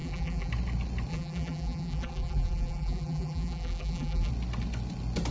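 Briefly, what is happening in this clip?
Steady low hum with about five brief, sharp clicks scattered through it.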